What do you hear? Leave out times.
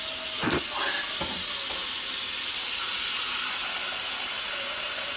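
Kitchen faucet running into a saucepan in a sink: a steady rush of tap water filling the pot.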